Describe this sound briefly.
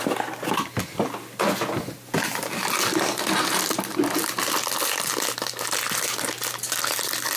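Foil wrapper of a trading-card pack crinkling and tearing as it is pulled open by hand, with rustling handling of the cardboard box.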